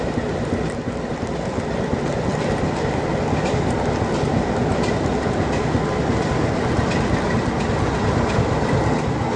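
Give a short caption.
Class 33 diesel locomotive with its Sulzer eight-cylinder engine hauling a passenger train into a station. It grows steadily louder as it draws near.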